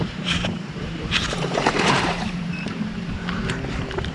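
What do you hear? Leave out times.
A hooked fish thrashing at the surface beside a small boat, in several bursts of splashing with a few sharper slaps. A steady low hum from the boat's electric trolling motor runs underneath.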